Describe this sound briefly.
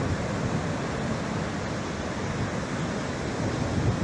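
Surf washing on the beach with wind noise on the microphone.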